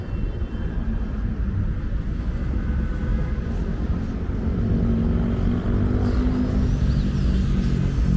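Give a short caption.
City road traffic.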